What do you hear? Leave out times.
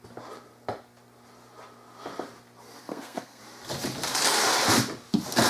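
Cardboard box of Greenworks pressure washer parts being handled and shifted on a concrete floor.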